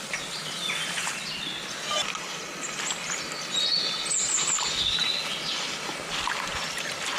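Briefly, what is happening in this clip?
Outdoor rural background with birds chirping now and then in short high calls, and scattered sharp clicks and knocks.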